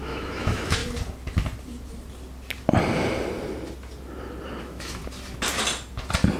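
Paper LEGO instruction booklets handled and their pages bent and flipped: a series of short rustles, with a sharp tap about two and a half seconds in and a louder rustle about five and a half seconds in.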